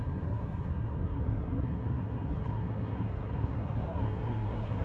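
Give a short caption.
A steady hissing, splashing noise on the metal trailer roof overhead, heard from inside the trailer, that sounds like someone urinating up there; its cause is unknown. A low steady hum runs under it.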